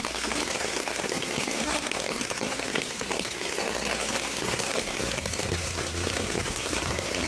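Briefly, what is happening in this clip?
Steady rain falling on a surface, a dense patter of individual drops ticking.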